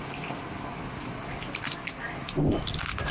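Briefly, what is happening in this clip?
Clear plastic wrapper crinkling and clicking in a baby's hands, in scattered short crackles.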